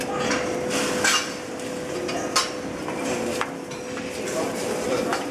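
Metal spatula clinking and scraping on a steel flat-top griddle while omelets and eggs are turned, with several sharp strikes spread through, over a steady hum.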